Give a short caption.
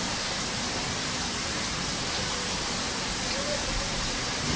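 Heavy rain falling steadily.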